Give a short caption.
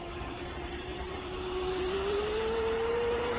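Pro Boat Blackjack 42 RC catamaran's brushless electric motor whining at speed.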